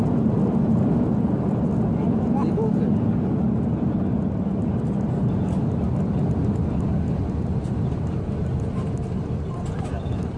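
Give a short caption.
Cabin noise of a Boeing 747 on its landing rollout, spoilers raised.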